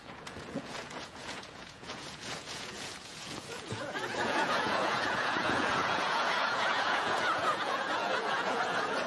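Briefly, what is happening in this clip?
Crinkly rustling of a black plastic bin bag being rummaged through.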